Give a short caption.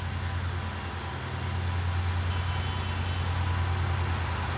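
ADtranz diesel locomotive pulling a passenger train away from the station at low speed, its diesel engine a deep steady drone that grows louder as it draws alongside.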